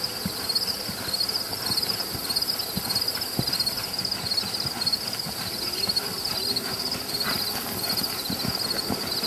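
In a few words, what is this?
horse hooves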